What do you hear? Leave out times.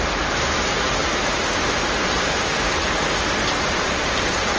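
Steady rain: an even hiss with scattered faint drop ticks and a low rumble underneath.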